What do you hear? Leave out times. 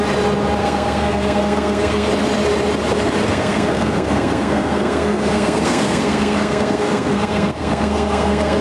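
Freight train of autorack cars rolling past close by: a loud, steady rolling noise of the wheels and cars, with a steady hum underneath.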